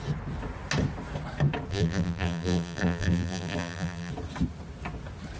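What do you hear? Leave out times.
Irregular clicks and knocks of plastic and metal inside a Nissan Murano Z51 front door as a hand works in the door cavity, fitting the nylon clip of the outside-handle linkage at the lock.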